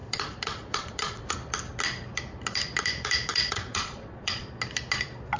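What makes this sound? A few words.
spoon on bowl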